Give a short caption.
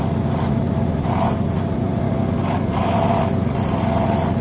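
Electric hair clippers running with a steady buzz as they cut hair.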